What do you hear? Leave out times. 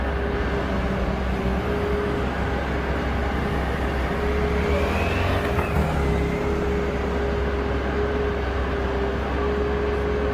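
Heavy diesel work vehicles idling at roadworks: a steady engine hum over a continuous low rumble.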